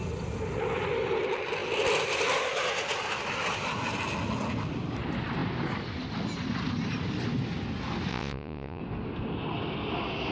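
USAF Thunderbirds F-16 fighter jet flying overhead at an airshow, its single jet engine a continuous loud roar that swells to its loudest about one and a half seconds in.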